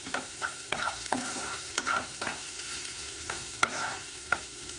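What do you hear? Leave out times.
Wooden spatula stirring and scraping onion, garlic, ginger and chopped chillies around a non-stick frying pan while the oil sizzles.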